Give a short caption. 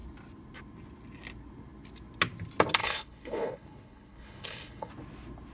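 Metal clicks, clinks and short rattles from handling a picked-open Medeco mortise lock cylinder as it is taken out of a bench vise and set down. They come in several scattered bursts.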